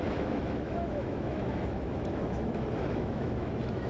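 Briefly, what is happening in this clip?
Steady road noise inside a car moving at highway speed: tyre and engine drone with wind noise, through a dust storm.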